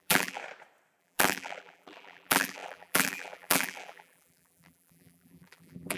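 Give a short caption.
Five shotgun shots.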